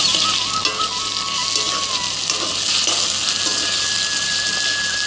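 Small potatoes, onions and ginger-garlic paste sizzling in hot oil in a wok, stirred with a metal spatula that clicks and scrapes against the pan now and then.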